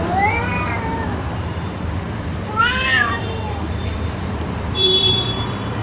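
Domestic cat meowing: a long meow that rises and falls in the first second or so, then a shorter, higher meow about three seconds in. A brief high-pitched sound follows about five seconds in.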